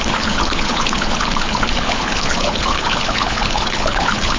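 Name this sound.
water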